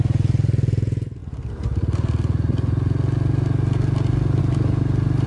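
Small motorbike engine running steadily under way, with a brief easing of the engine about one and a half seconds in before it picks up again.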